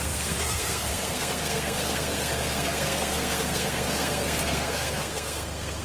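Steady rushing noise, even and unbroken, easing slightly about five and a half seconds in.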